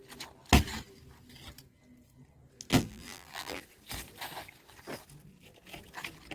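Two loud, sharp knocks about two seconds apart, with lighter knocks and scuffs in between and after.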